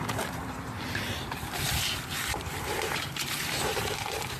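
Wooden spoon stirring frozen mixed vegetables in a cast-iron Dutch oven: faint scraping with a few scattered knocks of the spoon against the pot.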